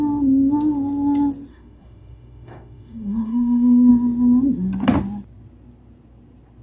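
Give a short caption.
A person humming a few held notes in short phrases, with pauses between them. Several sharp clicks and knocks come in between the phrases.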